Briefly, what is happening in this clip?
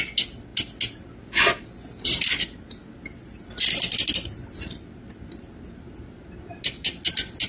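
Irregular sharp clicks and snaps of hand work on the wiring and terminals in an air-conditioning unit's electrical control panel.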